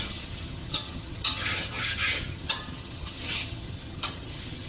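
Boiled potato cubes sizzling steadily as they shallow-fry in ghee in a brass wok, stirred and scraped with a metal spatula that knocks sharply against the pan a few times.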